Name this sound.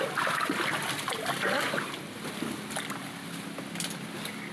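water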